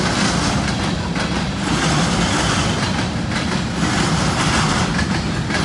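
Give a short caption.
Freight cars of a long mixed manifest train rolling past close by: a steady rumble, with the wheels clacking over rail joints in a repeating rhythm.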